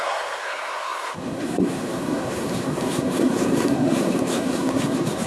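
Cloth rubbing leather balm into a Doc Martens leather boot, with soft repeated rubbing strokes around the laces and tongue. A single sharp knock comes about one and a half seconds in.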